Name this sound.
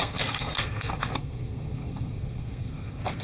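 plastic bag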